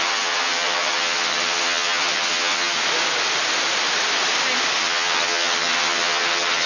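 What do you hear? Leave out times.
Water pouring down a multi-tiered waterfall over rock steps, a loud, steady rush.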